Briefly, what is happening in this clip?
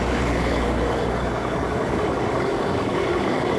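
Truck engine running with street traffic around it.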